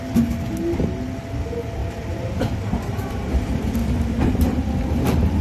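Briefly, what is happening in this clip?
A 205-series electric commuter train pulling away and gathering speed, heard from the rear cab: a low motor and running hum growing louder, with sharp wheel clicks over rail joints and points.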